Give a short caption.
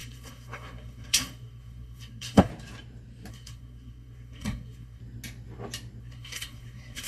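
Scattered metal clinks and knocks as parts and tools are handled in a UFP A-60 surge brake actuator during disassembly.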